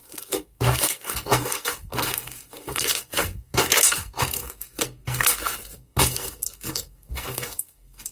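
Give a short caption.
Blue bead-filled slime being squished, poked and stretched by hand, giving quick runs of wet pops and crackles.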